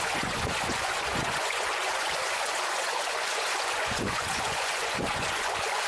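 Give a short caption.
Shallow stream running over rocks: a steady rushing and babbling of water, with a few soft low thumps.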